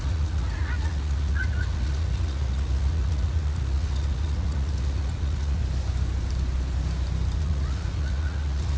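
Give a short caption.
Geese honking in the distance, a scatter of short calls over a steady low rumble.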